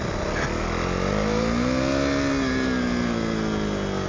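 KTM Duke 390's single-cylinder engine revving while riding on dirt. Its pitch climbs for about a second and a half, then falls away slowly as the throttle eases off.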